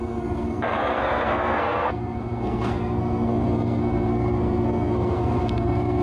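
Amtrak passenger train with Amfleet coaches standing at a platform: a steady hum of several tones over a low rumble, with a burst of air hissing that starts suddenly about half a second in and cuts off just over a second later.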